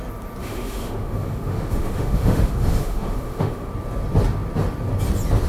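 Regional rail passenger car running along the track, heard from inside the car: a steady low rumble of wheels on rail with a thin steady whine. From about one and a half seconds in it grows louder, with a run of wheel clacks over rail joints.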